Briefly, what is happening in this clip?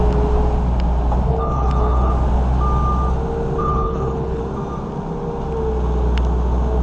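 New Holland L230 skid steer's diesel engine running steadily under work.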